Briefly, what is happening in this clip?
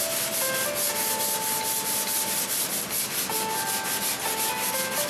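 Sandpaper rubbed by hand across the painted steel top of a metal cabinet in fast, even back-and-forth strokes, taking rust and paint down toward bare metal.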